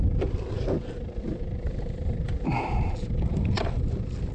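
Wind rumbling on the microphone, with a few short, sharp clicks and knocks from handling a caught black drum in the kayak.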